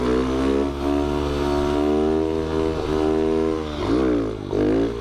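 Honda CRF110 pit bike's small single-cylinder four-stroke engine running under throttle while riding, its revs climbing and falling back several times as the throttle is worked, with a short easing-off a little before the end.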